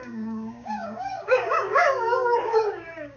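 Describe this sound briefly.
Greyhound howling.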